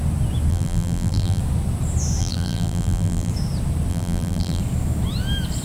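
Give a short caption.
Tropical rainforest ambience.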